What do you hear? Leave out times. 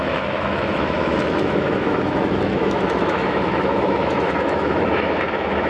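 Sikorsky S-70i Firehawk helicopter in flight, its rotor and twin turbine engines making a steady, loud noise.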